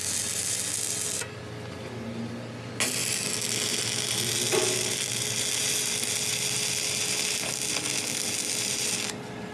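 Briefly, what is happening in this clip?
A few sharp metal clinks and knocks.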